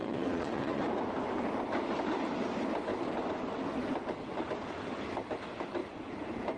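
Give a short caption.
Thai diesel-hauled passenger train approaching and passing close by: a low rumble builds.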